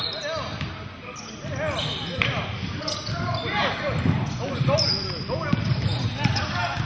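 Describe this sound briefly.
Pickup basketball game on a hardwood gym floor: a ball bouncing over and over, with occasional short, high sneaker squeaks and players' and spectators' voices echoing in the hall.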